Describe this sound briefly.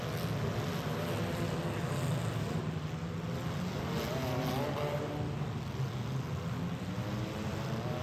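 Engines of several compact demolition-derby cars running loud and revving, their pitch rising and falling again and again.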